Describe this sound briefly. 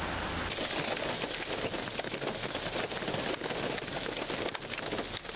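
Heavy storm rain.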